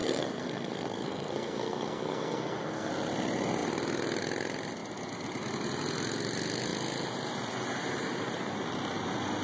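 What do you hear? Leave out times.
A procession of motorcycles, sport bikes and cruisers, accelerating past one after another. Each engine's pitch rises as it revs up, so the rising sweeps overlap continuously.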